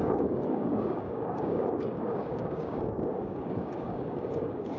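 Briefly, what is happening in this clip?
Flight-line ambience of vehicle engines and ground equipment running steadily.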